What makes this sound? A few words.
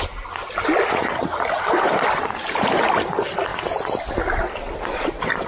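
wading footsteps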